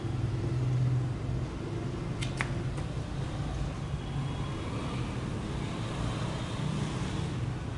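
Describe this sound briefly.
A steady low mechanical hum.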